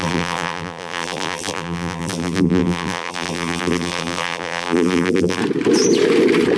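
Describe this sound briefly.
Scissors snipping a thin plastic pattern sheet in a run of short cuts, with the sheet crackling and rustling as it is handled against the windshield.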